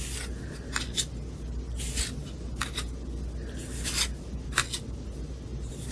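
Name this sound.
trading cards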